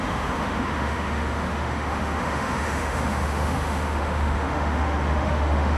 Crossing the road at Broadway and i believe Penn